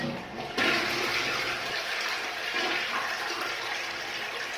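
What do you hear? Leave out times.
HCG toilet flushing.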